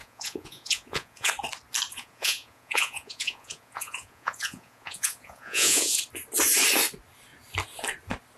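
Close-miked mouth sounds of eating a chocolate-coated Magnum ice cream bar: the chocolate shell crackling under the teeth, with wet chewing and lip smacks as many small clicks. There are two longer, louder bites about five and a half and six and a half seconds in.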